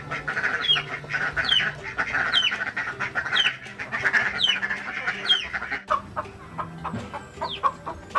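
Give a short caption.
Poultry calling in a pen.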